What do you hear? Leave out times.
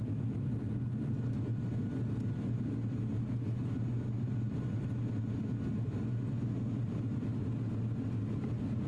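Cabin drone of an ATR 42-600's twin turboprop engines and propellers at takeoff and climb power, heard from inside the cabin: a steady, loud low hum that does not change.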